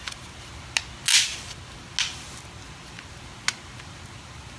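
A few sharp clicks and snaps as a swag-kit lamp socket is pushed and fitted into a light switch plate cover. The loudest snap comes just over a second in, with a lighter one a second later and faint ticks around them.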